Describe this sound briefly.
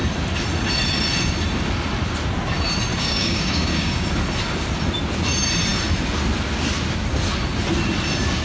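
Loaded freight train of open-top hopper cars rolling past close by: a steady rumble of steel wheels on rail, with repeated clacks over the rail joints. Patches of high-pitched wheel squeal come and go.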